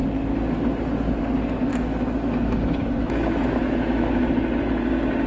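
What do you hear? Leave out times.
Bobcat E42 mini excavator's diesel engine running under working load, heard from the operator's seat.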